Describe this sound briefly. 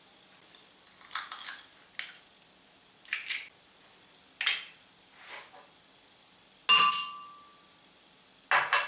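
Eggs being cracked one by one into a glass blender jug: a series of separate sharp taps, knocks and clinks of shell against a hard edge and of glass and crockery.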